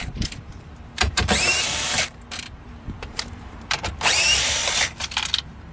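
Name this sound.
cordless drill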